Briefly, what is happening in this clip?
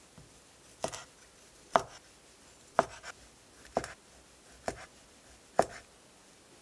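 Kitchen knife chopping a sausage into chunks on a wooden cutting board.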